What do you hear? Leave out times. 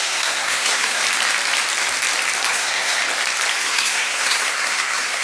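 Audience applauding.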